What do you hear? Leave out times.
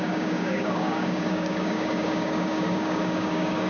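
Steady machinery hum from a submersible, a constant noise with several unchanging low and mid tones that neither starts, stops nor changes pitch.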